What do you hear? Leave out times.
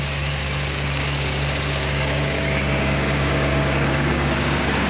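Farm tractor's diesel engine running steadily under load, pulling a disc harrow, a constant droning hum.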